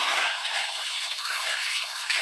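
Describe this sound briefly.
Ryobi 40V brushless cordless electric lawn mower running, its spinning blade giving a loud, steady rushing whir as it cuts wet grass and leaves. The motor's hum dips lower in pitch a few times as it takes on load.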